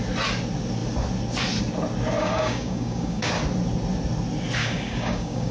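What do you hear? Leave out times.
Metal spatula clacking and scraping against an electric griddle's nonstick surface.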